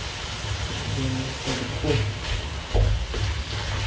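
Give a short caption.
Chopped pork sizzling steadily in a hot wok as it is stirred and scraped with a wooden spatula, with scattered sharp knocks of the spatula against the pan.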